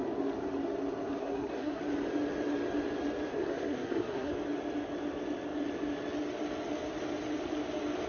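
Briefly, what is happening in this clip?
Radio-controlled model Leopard 2A6 tank driving on grass: a steady electric whir from its drive motors and gearboxes.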